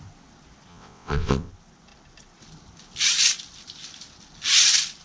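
Hand work under a truck's hood: a sharp double knock about one and a half seconds in as metal pliers are set down on the battery, then two short rustling, scraping bursts.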